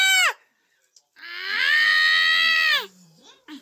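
Injured person screaming in pain while a leg wound from a motorcycle accident is cleaned: a cry that falls away about half a second in, then a long high wordless scream held for nearly two seconds.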